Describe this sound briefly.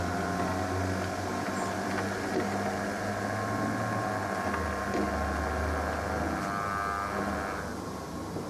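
Bachmann OO gauge model of a GWR 4575 Class Prairie tank running on layout track.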